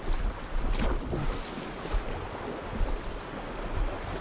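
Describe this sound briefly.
Shallow river running fast over stones, with wind buffeting the microphone in low thumps.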